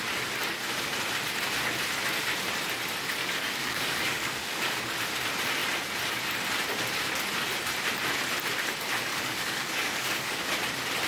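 Rain mixed with hail falling steadily on wet ground and nearby surfaces: a dense, even hiss of many small impacts.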